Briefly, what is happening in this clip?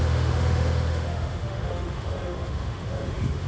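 Vintage farm tractor engines, among them a David Brown and a grey Ferguson, running slowly at low revs as the tractors drive past one after another. The low engine note is steady, swelling a little as each tractor comes close.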